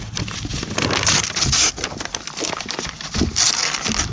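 A goat biting and tugging a sheet of paper, the paper crinkling and crumpling in several rustling bursts, the loudest about a second in.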